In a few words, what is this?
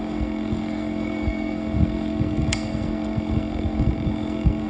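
hum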